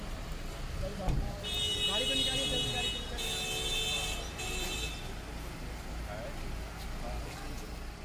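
Road traffic with a steady engine rumble and vehicle horns sounding in long steady blasts, from about a second in to past the middle and again near the end. About a second in there is a single sharp thump, the loudest moment. Voices are around.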